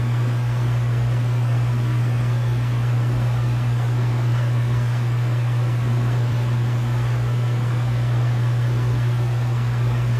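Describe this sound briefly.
A steady low hum under a faint even hiss, unchanging throughout.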